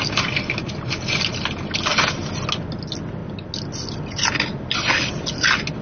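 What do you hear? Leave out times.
Close-up chewing of crunchy potato chips: irregular crisp crunches and mouth sounds, over a steady low hum.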